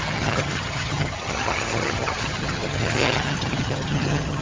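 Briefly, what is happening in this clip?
Wind buffeting the microphone in gusts over the wash of choppy river water.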